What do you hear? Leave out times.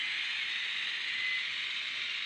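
Model locomotive sound decoder (ESU Loksound 5 in a Hornby Sentinel shunter) playing its rail clank function: a quick run of clicks like wheels over rail joints.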